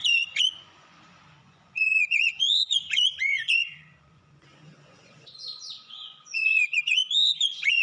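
Oriental magpie-robin singing loud whistled phrases of rising and falling notes, in three bursts with short pauses between them.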